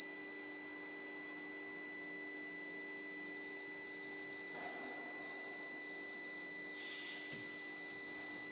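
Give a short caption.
Induction hardening and quenching line for knife plates running. It gives a steady high-pitched whine from the induction coils and power supply, over a lower steady hum.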